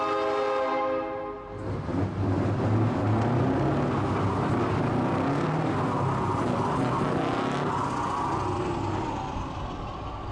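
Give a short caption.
Scania V8 truck engines with open exhaust pipes running loud and revving.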